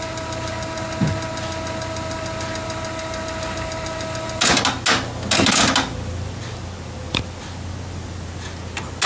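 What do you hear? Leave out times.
Philips FC920 cassette deck's transport mechanism clicking and clunking as its buttons are pressed and the mechanism engages.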